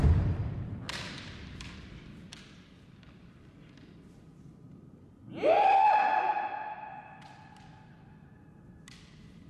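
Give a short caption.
Kendo sparring.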